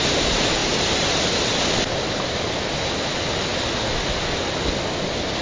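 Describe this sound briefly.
Rushing mountain stream and cascading white water.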